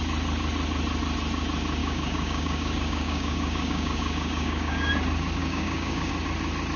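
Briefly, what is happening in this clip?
Tractor engine idling steadily under the raised telescopic front loader.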